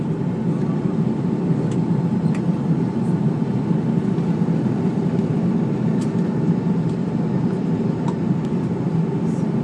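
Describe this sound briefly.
Steady drone of engine and airflow noise in an Airbus airliner's cabin during the descent to land, heard at a window seat beside the engine, with a faint steady tone over it.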